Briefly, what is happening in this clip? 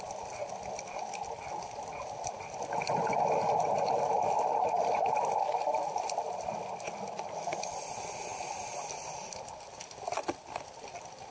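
A scuba diver breathing through a regulator underwater.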